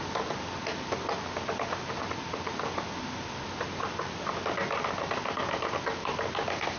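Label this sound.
computer keyboard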